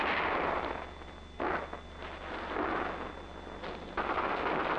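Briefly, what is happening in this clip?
Small-arms gunfire: rifle shots and bursts of automatic fire at irregular intervals, each trailing off in an echo.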